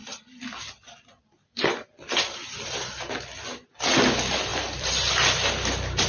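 Rustling and scraping of a rolled foam camping mat being unrolled by hand. It is faint at first and becomes louder and steady from about three and a half seconds in.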